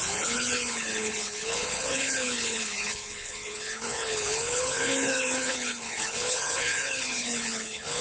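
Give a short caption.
Electric hand planer's motor running as it shaves a wooden beam, with a strong high hiss of cutting.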